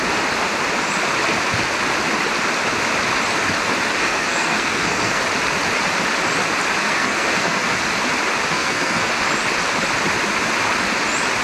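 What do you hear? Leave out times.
River water flowing: a steady rush of water.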